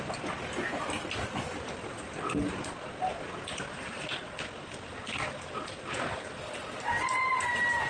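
People eating rice by hand from plates: soft scattered clicks and smacks of fingers on the plates and of chewing. About seven seconds in, a short pitched call sounds in the background for under a second.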